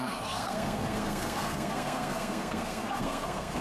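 A steady rushing noise with a low rumble underneath and a few faint knocks.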